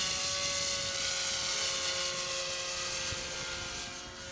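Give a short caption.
Radio-controlled model helicopter flying, its rotor and motor whine rising and falling in pitch as it manoeuvres, with swells of rotor noise as it passes.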